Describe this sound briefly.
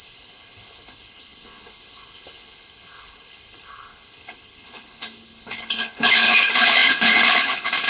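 Insects calling in a steady, high, even drone.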